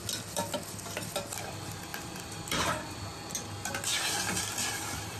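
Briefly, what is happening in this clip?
Metal spoon stirring moong dal frying in oil in a stainless steel pressure cooker: a light sizzle with frequent irregular clicks and scrapes of the spoon against the steel pot.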